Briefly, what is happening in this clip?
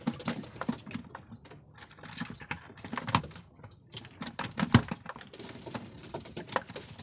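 Irregular light clicks and knocks of a handline being worked by hand in a small wooden outrigger boat, with a few louder thumps.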